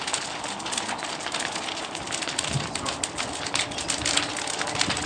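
Thatched roundhouse burning: the fire crackles with many rapid, irregular sharp pops over a steady noise of the flames.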